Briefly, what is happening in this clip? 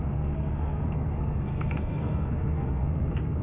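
Bus engine running steadily on the move, heard from inside the cabin.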